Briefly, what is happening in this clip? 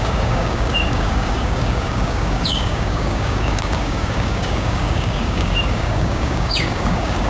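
Steady rain falling, heard as an even hiss, with a few short, high bird chirps.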